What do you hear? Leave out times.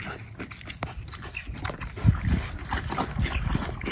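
Horse eating grain feed from a rubber feed tub: irregular crunching and chewing with scattered soft low thumps.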